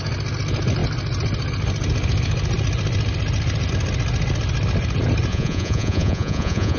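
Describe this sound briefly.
Piston engine of a 1929 Travel Air biplane running steadily with a low drone, swelling slightly now and then.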